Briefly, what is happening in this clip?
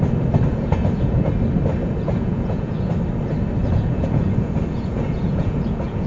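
Passenger express train's coach wheels running on the track, heard from the coach doorway: a steady rumble with clickety-clack over the rail joints.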